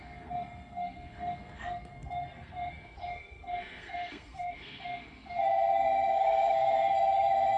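Railway level-crossing warning bell pulsing about two and a half times a second as the train approaches. About five seconds in, a much louder continuous ringing alarm bell starts, the station's approaching-train warning, and cuts off about two seconds later.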